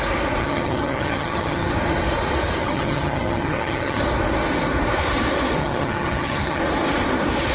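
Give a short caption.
Steady drone of jet airliners, a whine of several steady tones over a low rumble.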